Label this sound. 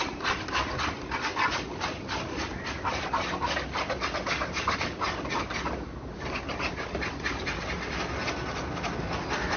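hide scraping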